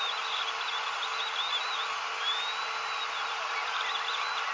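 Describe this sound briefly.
Longer Ray5 10-watt diode laser engraver running: a steady fan hiss with a low hum, over which the gantry's stepper motors whine in glides that rise and fall as the laser head moves.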